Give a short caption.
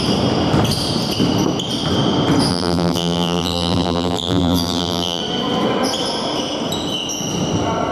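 Basketball play on a hardwood gym floor: sneakers squeaking again and again in short high-pitched chirps, the ball bouncing with a few sharp thuds, and players calling out.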